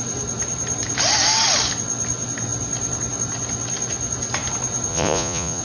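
Cordless hand drill running in one short burst of under a second, its motor pitch rising and then falling. A couple of sharp clicks follow a few seconds later.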